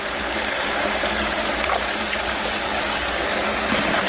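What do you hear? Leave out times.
Water swirling and rushing steadily down the drain hole of a whirlpool vortex, with a few brief sharp sounds breaking through.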